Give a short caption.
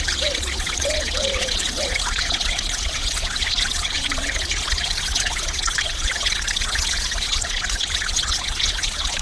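Stream water pouring and splashing over a small weir in a steady, unbroken rush.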